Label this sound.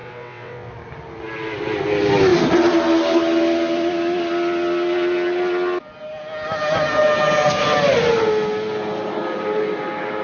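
motorcycle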